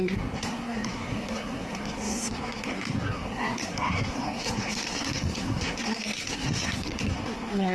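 Clicks, taps and rustles of a smartphone's cardboard box and plastic wrapping being handled as the phone is lifted out. A short whining call sounds at the start and again near the end, and these are the loudest sounds.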